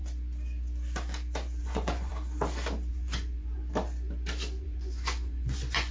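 Paper greeting card being handled: scattered rustles, light taps and clicks as it is held open, with a sharper tap about five and a half seconds in as it is laid down on the table, over a steady low hum.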